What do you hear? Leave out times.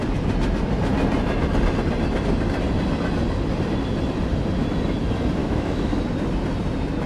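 Freight cars of a Norfolk Southern train rolling past: a steady rumble of steel wheels on rail, with clickety-clack as the wheels cross rail joints.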